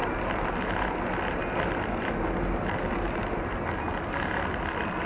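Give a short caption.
Steady engine and road noise inside a moving car, with tyres running on a wet road.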